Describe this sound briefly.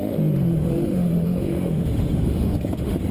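KTM 350 SXF four-stroke single-cylinder motocross engine revving up and dropping back again and again as the bike is ridden hard around a dirt track.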